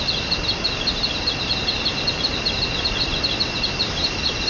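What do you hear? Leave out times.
Night-time forest insect chorus: a rapid, evenly pulsing high chirp over a steady high whine, going on unbroken. A few faint clicks come through now and then.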